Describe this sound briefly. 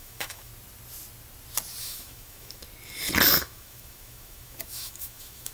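Small LEGO pieces clicking and tapping as they are handled and pressed together.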